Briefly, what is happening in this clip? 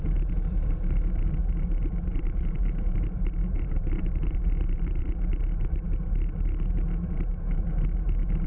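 Steady wind rush and road rumble on a handlebar-mounted GoPro's microphone while riding a bicycle at speed.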